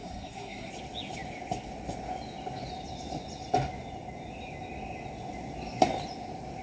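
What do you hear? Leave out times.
Outdoor background noise, a steady low hiss.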